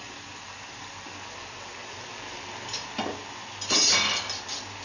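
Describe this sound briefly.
Wheat parotta deep-frying in hot oil in an iron kadai, a steady sizzle.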